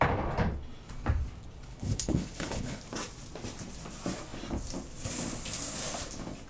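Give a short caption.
Large cardboard shipping box being opened by hand.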